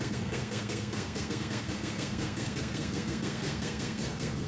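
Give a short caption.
Two-stroke underbone motorcycle engine (Suzuki Satria type) idling steadily with a rapid, even beat.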